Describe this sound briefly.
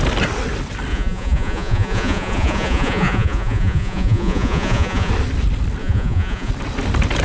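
Mountain bike descending a dirt trail: continuous tyre rumble with rapid small rattles and clicks from the bike, under heavy wind buffeting on the microphone.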